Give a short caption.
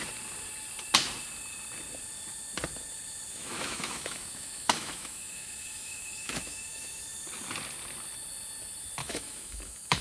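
Steady high-pitched insect chorus.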